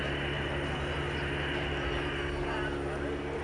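Military helicopter flying low, heard as a steady engine and rotor drone, with rain hiss and voices of people talking mixed in.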